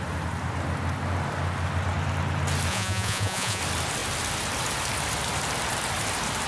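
Steady rain falling on pavement and puddles, an even hiss with a low hum underneath; the hiss turns brighter and heavier about two and a half seconds in, then cuts off abruptly just before the end.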